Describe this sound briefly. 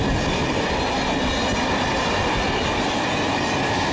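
Passenger train of coaches passing close at speed.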